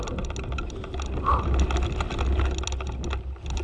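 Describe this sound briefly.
Mountain bike ridden over bumpy dirt trails, heard from a handlebar-mounted camera: the bike rattles and knocks over the bumps.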